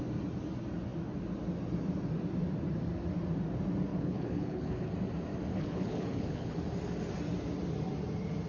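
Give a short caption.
A 500 series Shinkansen train pulling out of the platform, its cars sliding past close by with a steady, loud running noise of motors and wheels.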